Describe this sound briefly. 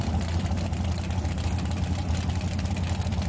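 Street drag cars' engines.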